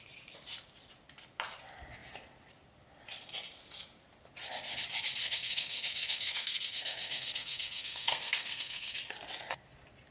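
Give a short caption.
A wooden edge burnisher is rubbed along the edge of a piece of leather, burnishing it. It starts as faint strokes with a few short scrapes.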